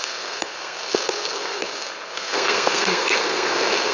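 Footsteps on a forest floor: three sharp cracks at an even walking pace in the first two seconds, then rustling through brush and debris with a few lighter clicks.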